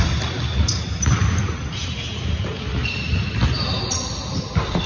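Basketball bouncing on a hardwood gym floor, with a few sharp knocks and short sneaker squeaks between them, echoing in the large hall.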